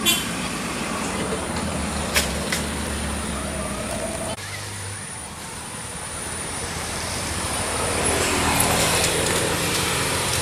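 A motor engine running steadily under a murmur of voices, with a sudden change in the sound about four and a half seconds in.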